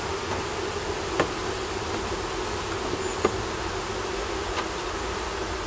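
Honey bees buzzing steadily from an open hive, with a couple of light clicks about a second in and again a couple of seconds later.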